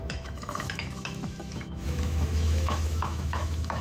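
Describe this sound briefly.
Chopped garlic sizzling in hot cooking oil in a nonstick wok, with a wooden spatula clicking and scraping against the pan as it is stirred.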